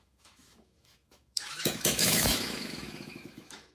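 A 110cc Chinese ATV's single-cylinder four-stroke engine starts on its electric starter about one and a half seconds in, firing on fuel dribbled down the intake. It runs briefly, fades and dies out after about two seconds, showing the engine has spark and compression. A few faint clicks come before it.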